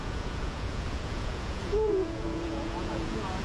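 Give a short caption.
Steady wind rumble on the microphone while walking down a forest trail.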